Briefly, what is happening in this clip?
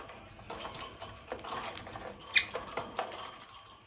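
A budgie cracking seeds from a millet spray with its beak: a run of faint, irregular small clicks.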